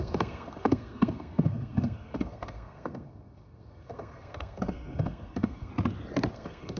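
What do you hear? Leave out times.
Skateboard wheels rolling down the screwed-down panel surface of a mega ramp: a steady rolling noise with many sharp clicks and knocks as the wheels cross the panel seams.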